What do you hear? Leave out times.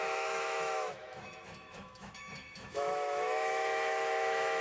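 Steam locomotive hauling a passenger train.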